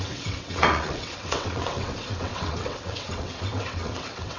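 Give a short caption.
Hand mixing egg and sugar in a glass bowl.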